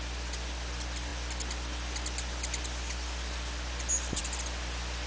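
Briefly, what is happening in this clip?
Ruby-throated hummingbirds chipping at a feeder: scattered short, high ticks, some in quick runs.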